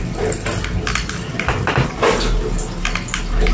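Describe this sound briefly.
A domestic cat eating chunky wet food in jelly from a plastic bowl: irregular wet smacking and chewing clicks.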